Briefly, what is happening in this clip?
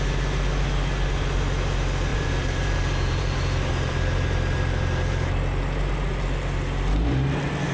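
A large engine running steadily.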